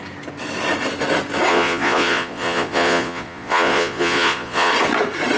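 Hand plane shaving the end of a wooden plank in quick repeated strokes, about two a second, trimming the scarf for a snug fit.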